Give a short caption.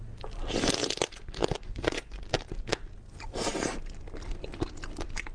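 Close-miked crunching and chewing of crab in spicy sauce, in irregular bursts of crunches with chewing between.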